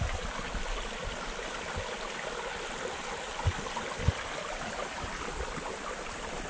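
A shallow, rocky brook trickling steadily over stones, with a couple of soft low thumps near the middle.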